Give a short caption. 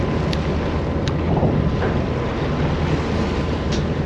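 Steady low hum of a large party fishing boat's engines, with wind on the microphone.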